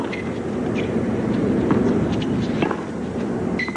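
Tennis rally: sharp racket-on-ball hits about a second apart over the steady hush of an arena crowd.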